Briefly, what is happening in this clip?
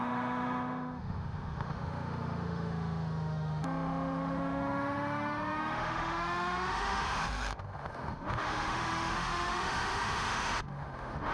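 Heavily modified Cadillac CTS-V's supercharged V8 with a loud aftermarket exhaust, pulling hard through the gears of its manual gearbox. The pitch climbs and falls in long sweeps, with about five short breaks where the driver changes gear.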